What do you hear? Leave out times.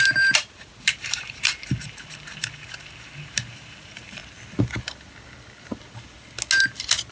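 Irregular small clicks, taps and scrapes of hand tools and small metal and plastic parts being handled on an opened cassette Walkman's mechanism. The clicks come in loose clusters.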